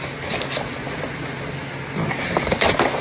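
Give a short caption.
Cardboard shipping box being opened by hand.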